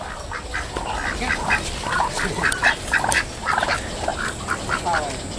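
Ducks quacking, a quick run of many short repeated calls.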